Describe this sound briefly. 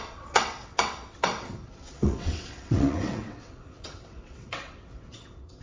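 Dishes and cutlery clinking and knocking, as in a meal.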